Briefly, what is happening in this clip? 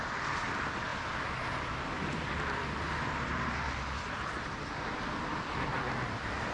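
Steady road traffic noise, cars running past one after another with slow swells in level.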